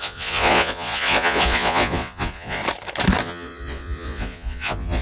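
Paper wrapper of a hockey card pack crinkling and tearing as it is opened, busiest in the first three seconds, then lighter crackles.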